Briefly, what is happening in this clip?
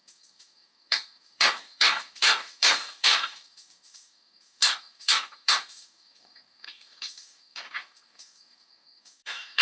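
Hand-tool blows striking wood.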